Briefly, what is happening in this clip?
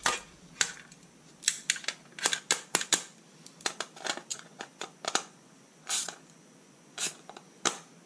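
Hand-fitting a lock nut on the rear-light bolt of a Solex moped's rear mudguard.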